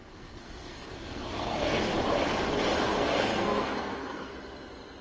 Sound effects > Vehicles
Sound recording of a tram passing by. Recording done in Hallilan-raitti, Hervanta, Finland near the tram line. Sound recorded with OnePlus 13 phone. Sound was recorded to be used as data for a binary sound classifier (classifying between a tram and a car).